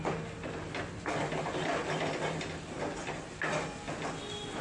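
Metal spoon scraping and knocking against a metal kadhai, in short irregular strokes, as masala paste is stirred and sautéed in oil.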